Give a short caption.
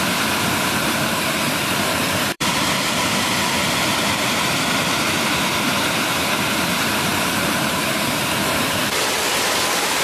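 Small woodland waterfalls pouring over rock ledges into a rocky stream: a loud, steady rush of falling and splashing water.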